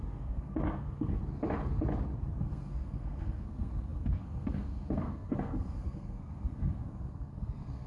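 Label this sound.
knocks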